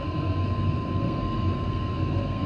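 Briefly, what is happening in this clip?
First-generation Eberspacher Airtronic diesel air heater running through its slow start-up ramp. Steady fan and burner noise over a low hum.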